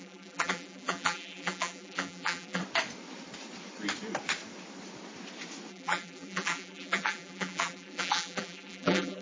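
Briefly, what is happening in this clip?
Ping-pong rallies on a conference table: quick alternating clicks of the ball off cheap dollar-store paddles and the tabletop, in several runs with short pauses between them.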